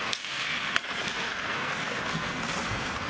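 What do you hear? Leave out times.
Ice hockey play: skate blades scraping across the ice and sticks clacking on the puck and each other, over a steady hiss of rink noise, with a few sharper clacks.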